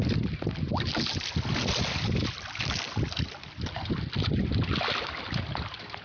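Wind buffeting the microphone over water lapping against a small outrigger fishing boat, with many irregular low thumps.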